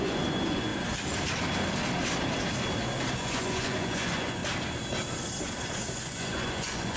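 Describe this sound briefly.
Container flatcars of a freight train rolling past close by: a steady loud rumble and clatter of steel wheels on the rails, with a thin high squeal from the wheels running through it.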